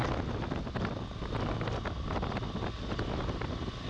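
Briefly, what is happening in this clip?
Wind buffeting the microphone over the steady running of a BMW R1200GS motorcycle's flat-twin engine and its tyres on a dirt road, while riding at steady speed.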